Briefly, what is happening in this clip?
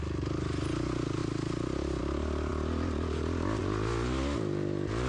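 Honda ATV engine running under way, its pitch rising and falling again and again as the throttle is opened and closed.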